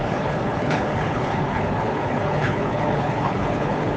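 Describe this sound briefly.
CR400BF high-speed train running at speed: a steady rumble of wheels on rail with a steady hum from the traction motors.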